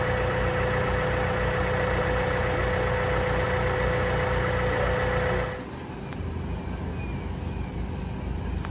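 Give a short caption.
Vehicle engines idling with a steady hum.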